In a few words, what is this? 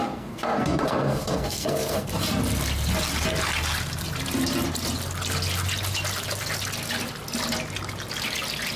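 water tap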